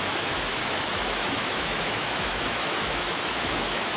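Steady rushing of flowing water, a stream running under a footbridge.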